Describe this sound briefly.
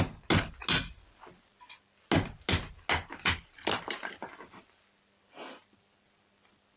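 Batoning firewood.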